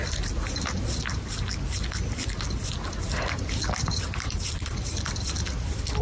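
Chihuahua licking a person's forehead: faint, irregular wet clicks and smacks of its tongue, very quiet overall.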